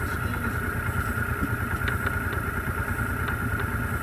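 Honda V-twin motorcycle engine idling steadily, with a few light clicks.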